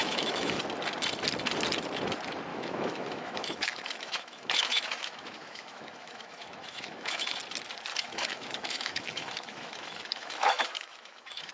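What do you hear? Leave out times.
Mountain bike rattling and clinking over bumps as it rides fast down a dirt trail, with wind rushing over the helmet-mounted microphone.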